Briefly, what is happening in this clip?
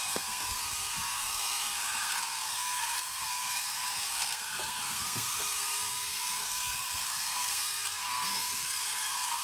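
Handypiece Pro battery-powered sheep clipper running steadily, a constant whine with the cutter's chatter over it, as it clips dirty wool (dags) from a sheep's crutch.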